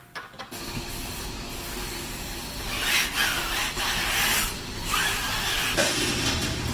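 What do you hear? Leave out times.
Impact wrench run in about five short, quick bursts, tightening a wheel's lug nuts.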